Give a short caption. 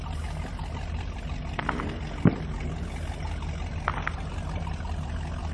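Steady low drone of an old boat motor running, with a few faint sharp clicks.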